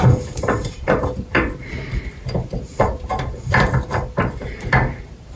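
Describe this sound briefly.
Adjustable spanner being handled and fitted onto a basin tap's top: a run of faint, irregular clicks and knocks.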